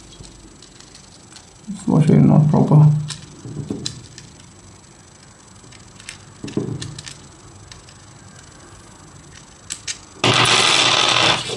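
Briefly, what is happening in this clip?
Small steel parts clicking as an M8 washer and nut are handled and fitted onto the threaded hobbed bolt of a plastic 3D-printer extruder.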